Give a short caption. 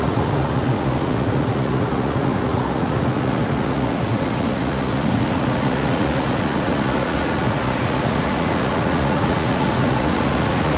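Industrial exhaust fan running steadily: a broad rush of moving air over a low hum.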